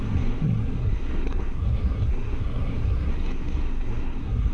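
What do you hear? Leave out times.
Class 840 RegioSpider diesel railcar under way: a steady, loud low rumble of engine and running gear.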